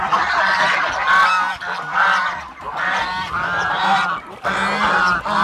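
A flock of white domestic geese honking noisily, many calls overlapping one after another as they crowd around for food.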